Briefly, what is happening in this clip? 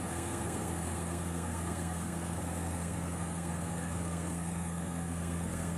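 Steady drone of a Pitts Special S-2A's four-cylinder Lycoming engine and propeller in flight, heard from the open cockpit.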